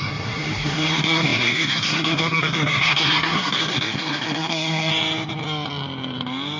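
Toyota Mark II engine held at high revs while the car drifts in circles on loose dirt. Near the end the revs drop briefly, then climb straight back up.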